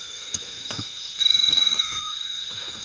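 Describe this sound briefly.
Crickets chirping.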